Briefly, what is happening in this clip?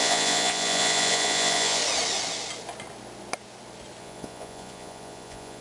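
Electric stand mixer switched on.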